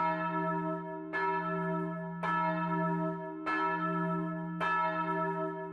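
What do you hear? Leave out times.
Swinging church bell heard from directly beneath it in the belfry.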